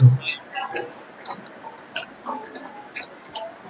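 A few faint, scattered clicks of a stylus tapping a tablet screen during handwriting.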